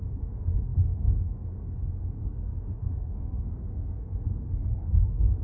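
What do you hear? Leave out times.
Road noise heard from inside the cabin of a Tesla electric car driving along a town street: a steady low rumble from the tyres on the pavement, with no engine sound. It swells briefly a few times.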